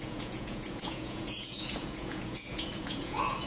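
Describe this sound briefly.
A cat eating wet food: faint, irregular wet chewing and smacking clicks, a few of them close together at a time.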